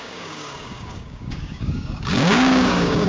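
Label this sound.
car engine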